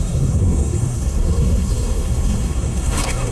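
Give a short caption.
Steady low wind rumble on the microphone.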